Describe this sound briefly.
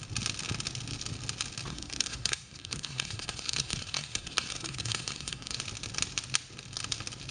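Wood logs burning in an open fireplace, crackling and popping continuously over a soft hiss of flame, with a few louder pops and a steady low hum underneath.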